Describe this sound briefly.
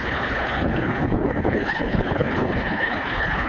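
Manhattan traffic heard from a moving taxi: steady road and engine noise as a city bus and other large vehicles pass close alongside.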